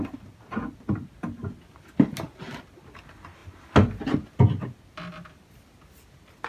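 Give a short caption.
Scattered knocks, clicks and short rubbing noises of a wooden chair being handled and turned on a workbench while one-handed bar clamps are set and tightened on it.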